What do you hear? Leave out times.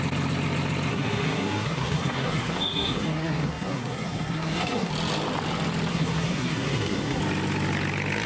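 Jeep Grand Cherokee's 4.0-litre straight-six running with its muffler cut out, loud under throttle as the Jeep drives donuts on dirt.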